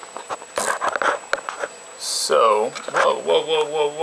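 Handling noise from a camera being moved: a run of clicks and knocks, one sharp click the loudest, then a short hiss. In the second half a voice sounds with a wavering, sliding pitch.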